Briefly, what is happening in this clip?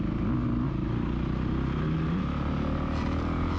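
Honda CRF250 four-stroke single-cylinder dirt bike engine running under the rider, its pitch rising and falling as the throttle is worked through the gears.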